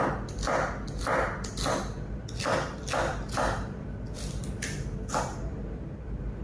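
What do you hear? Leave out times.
Kitchen knife slicing celery on a cutting board.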